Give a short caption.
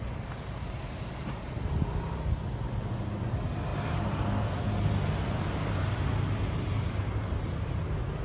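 Hyundai three-axle dump truck's diesel engine idling steadily.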